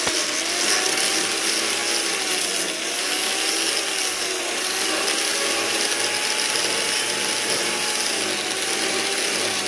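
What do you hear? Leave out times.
Handheld angle grinder grinding a steel cleaver blade: a steady motor whine under a loud, harsh grinding hiss.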